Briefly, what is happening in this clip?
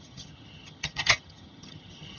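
Colored pencils clicking and clattering a few times.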